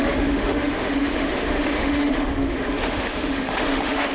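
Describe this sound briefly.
Mountain bike, a Specialized Epic S-Works, ridden along a trail: tyres rolling and the bike rattling, with short knocks and clicks over bumps and a steady hum throughout.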